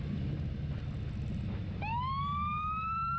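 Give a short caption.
Wailing emergency-vehicle siren.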